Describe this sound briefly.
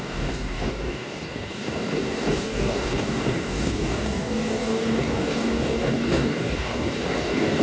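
JR 213 series electric train pulling away from a station and gathering speed.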